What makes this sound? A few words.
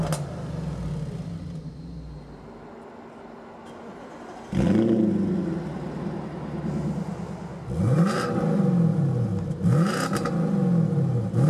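car exhaust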